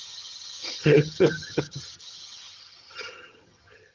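Steady hiss of a power-drill sanding disc against a wooden bowl spinning on a lathe, fading away about three and a half seconds in as the sander is lifted off. A man laughs loudly a little after a second in.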